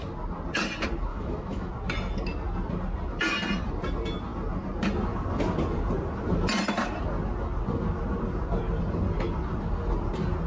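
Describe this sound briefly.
Workshop hand work.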